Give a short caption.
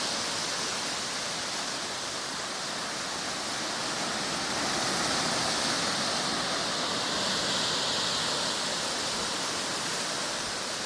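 Ocean surf washing onto the shore.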